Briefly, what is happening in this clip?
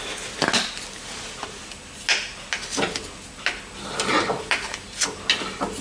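Scattered light clicks and taps from handling a bottle of marking ink against a PVC workpiece and turning a lathe chuck by hand, with the lathe motor off.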